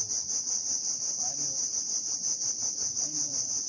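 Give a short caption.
Cicadas droning in the trees.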